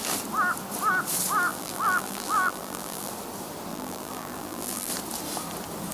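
A crow cawing five times in quick succession, about two calls a second. Faint scrapes of a hoe working soil come in between.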